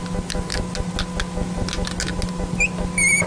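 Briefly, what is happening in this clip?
Felt-tip marker ticking and tapping faintly on a glass lightboard as lines are drawn.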